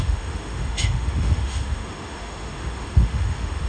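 Low rumble of wind on the microphone, with two faint light clicks about a second apart near the start, from a fork against the bowl as a croqueta is turned in beaten egg.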